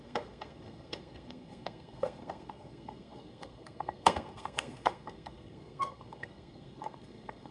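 Scattered plastic clicks and knocks as the paper cassette of a Canon SELPHY CP1500 photo printer and its clear lid are handled and slid into the printer, with one sharp knock about four seconds in.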